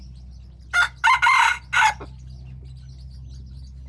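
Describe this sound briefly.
Hybrid junglefowl decoy rooster crowing.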